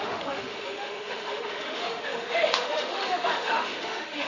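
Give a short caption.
Overlapping chatter of a group of teenagers all talking at once, with no single voice standing out.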